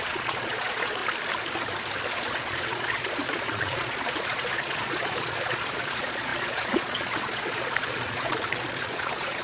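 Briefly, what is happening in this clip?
A small, shallow stream running steadily.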